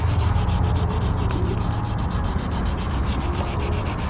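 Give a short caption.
Hand wet-sanding of an oxidized plastic headlight lens: fine-grit sandpaper on a foam disc holder scrubbed back and forth with light pressure, a steady, continuous sanding sound.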